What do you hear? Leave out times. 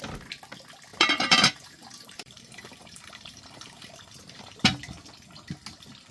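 Water splashing and trickling.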